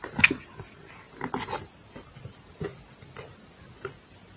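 Scored cardboard being bent and handled: a few scattered short crackles and taps, the sharpest about half a second in.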